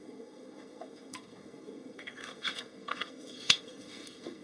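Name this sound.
frying pan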